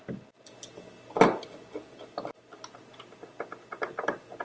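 Small clicks and ticks of hand work with wires and a screwdriver on the screw terminals of a solid-state relay. One louder scrape comes about one and a half seconds in, and a quick run of light ticks near the end.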